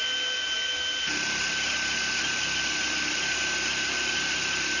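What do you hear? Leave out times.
Electric power tool motor running with a steady whine.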